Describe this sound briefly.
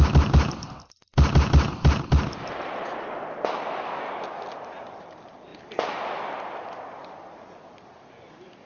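Gunfire.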